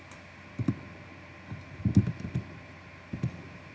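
Computer keyboard and mouse being worked: a few scattered soft taps and clicks, with a short cluster of them about two seconds in.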